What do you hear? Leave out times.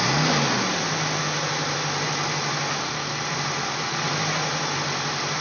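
Off-road 4x4's engine running.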